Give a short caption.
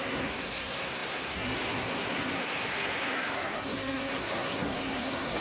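Plywood mill machinery running: the steady noise and hum of a veneer peeling and conveying line.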